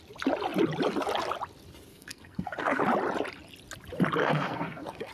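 Paddle strokes in the water beside a small wooden boat: three strokes, each about a second long, about a second and a half apart.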